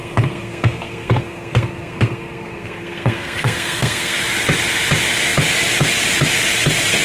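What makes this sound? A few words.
hammer tapping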